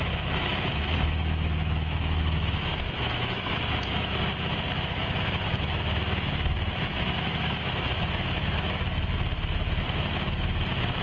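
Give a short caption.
Bawad mud-motor outboard engine running steadily.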